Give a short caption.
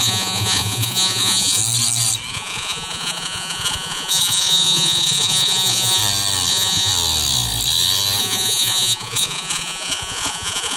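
Dremel rotary tool with a cutoff wheel cutting into a small boiler-support part in several bursts of grinding. The motor's pitch sags under load during each cut and climbs back between cuts.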